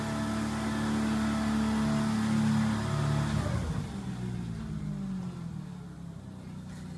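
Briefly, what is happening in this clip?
Eight-wheeled all-terrain vehicle's engine running at a steady speed as it drives.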